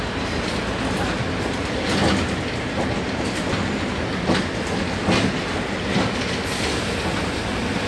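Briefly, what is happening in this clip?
Interior noise of an articulated city bus under way.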